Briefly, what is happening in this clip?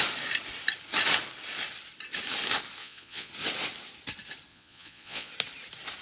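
Footsteps crunching over dry leaf litter while pushing through undergrowth, with leaves and branches rustling and brushing past. The sound is irregular, with sharp crackles mixed into the rustle.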